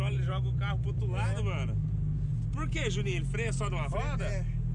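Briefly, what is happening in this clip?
Chevrolet Chevette's four-cylinder engine heard from inside the cabin while driving.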